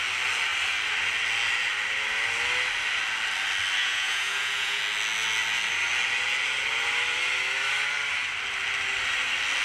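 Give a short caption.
Mini moto's small engine revving up and easing off again and again as it laps.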